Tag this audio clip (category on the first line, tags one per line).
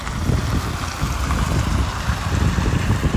Sound effects > Vehicles
vehicle
car